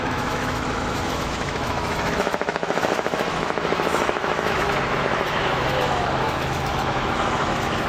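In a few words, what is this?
engine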